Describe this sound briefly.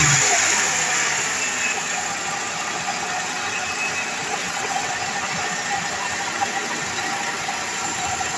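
2009 Toyota Camry's 3.5-litre V6 engine running with the hood open.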